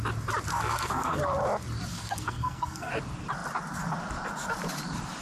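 Backyard chickens clucking, with short calls scattered throughout and a busier burst of calls about half a second in.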